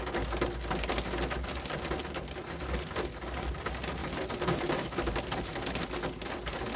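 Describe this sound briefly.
Steady rain falling, with many separate drops hitting a surface over an even hiss and a steady low rumble underneath.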